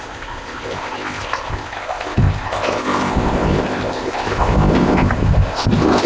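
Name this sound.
water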